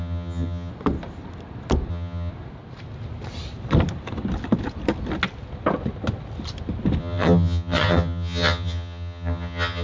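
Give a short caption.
Irregular clicks, knocks and thumps of gear being handled around a pickup truck: a plug pulled from an outlet, a door, and bags and cases moved in the bed.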